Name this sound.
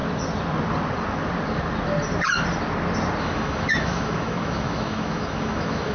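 rosella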